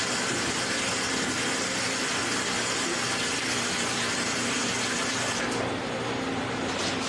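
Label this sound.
faucet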